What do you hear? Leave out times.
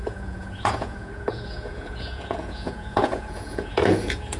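Pliers and small metal parts clicking and knocking against a plastic motorcycle headlight cowl as a part is pried off it: irregular sharp clicks scattered throughout.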